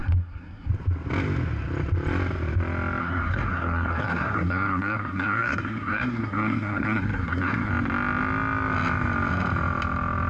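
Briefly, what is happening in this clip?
Race quad engines, among them a Honda TRX450R's single-cylinder four-stroke, idling together.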